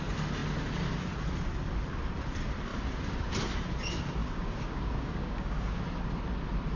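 Steady low rumble of a passing train, with a sharp click and a brief high squeak a little past three seconds in.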